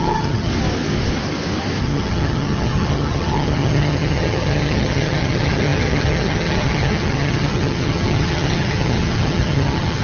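City street traffic: passing vehicles with a low rumble that swells through the middle and eases off, with a few short faint tones near the start.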